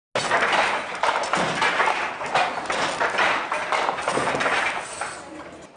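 Handloom weaving clatter: a dense run of quick wooden knocks and taps that starts abruptly after a brief silence and fades somewhat near the end.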